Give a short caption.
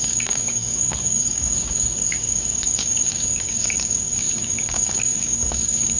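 Crickets chirping in a steady, high-pitched chorus, with scattered faint clicks throughout.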